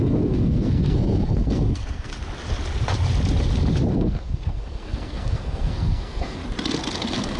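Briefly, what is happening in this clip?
Wind buffeting the microphone in gusts, over the wash of sea waves breaking against the concrete tetrapods of a breakwater.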